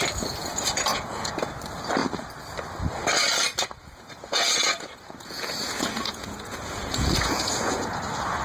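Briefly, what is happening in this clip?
Movement and handling noise as a person shifts about on a bare metal mower frame over gravel.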